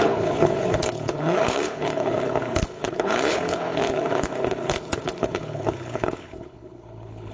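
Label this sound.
car exhaust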